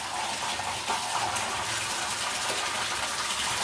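A steady stream of water pouring and splashing into a plastic washbasin full of soaking clothes.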